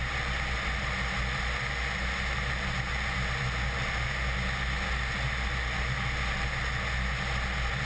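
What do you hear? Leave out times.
BD-4 light aircraft's piston engine and propeller running at a steady drone in flight, heard from a wing-mounted camera with airflow rushing over it.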